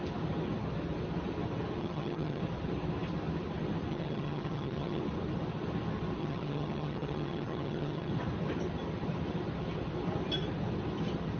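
Drilling rig floor machinery running steadily, a loud mechanical drone with a few steady tones in it. A single sharp metallic clink near the end.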